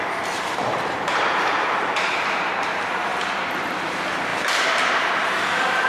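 Ice hockey play on a rink: a steady hiss of skate blades on the ice, broken a few times by sudden sharp knocks of sticks and puck.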